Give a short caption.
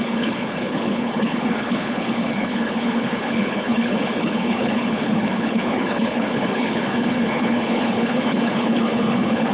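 InterCity 225 Mark 4 coaches passing close by at speed.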